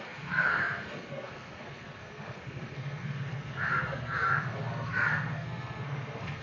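A bird cawing in four short, harsh calls, one about half a second in and three more between three and a half and five seconds in, over a faint low hum.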